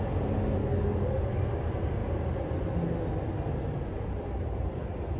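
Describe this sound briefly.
Scania K320UA articulated city bus running along the road, heard from inside the cabin: steady engine and drivetrain drone over road rumble.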